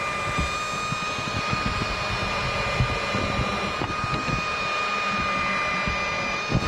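Cordless drill motor running steadily with a constant whine, driving a thread-cutting tap into an aluminum plate, with irregular low knocks underneath.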